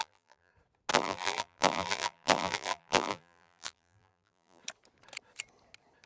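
Rock Island All Gen 12 pump-action 12-gauge shotgun fired four times in quick succession, each blast followed by a short echo. Then a string of small sharp clicks as shells are pushed into the magazine tube.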